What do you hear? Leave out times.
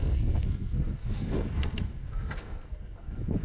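Wind buffeting the microphone of a camera riding along on a mountain bike over a dirt track, with the tyres running on loose dirt.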